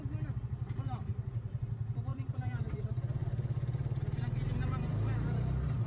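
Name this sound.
motorcycle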